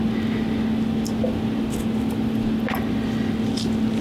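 A few faint, short clicks, the sharpest about two and a half seconds in, as small seal parts and springs are handled and pressed into a Wankel rotor, over a steady low hum.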